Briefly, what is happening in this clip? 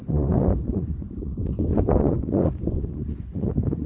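Wind buffeting the phone's microphone, a loud low rumble that swells and drops in gusts.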